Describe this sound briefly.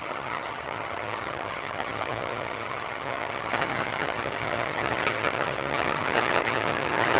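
Electric commuter train approaching and running past, its wheels clicking rapidly over the rail joints.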